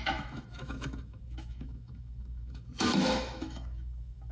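A plastic float rod snapping out of the clip on a toilet fill valve's arm: a few light plastic clicks from fingers working the parts, then one sharp snap about three seconds in as the rod pops free.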